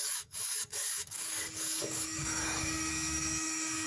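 Hand sanding strokes on a rusty steel exhaust pipe, two to three scrubs a second. About one and a half seconds in, a small rotary tool with an abrasive wheel starts and runs with a steady whine. The pipe is being cleaned down to bare metal.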